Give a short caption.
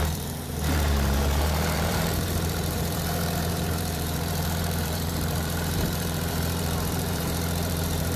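Diesel engine of an old Volvo road grader working under load, pulling a sled of cement weights.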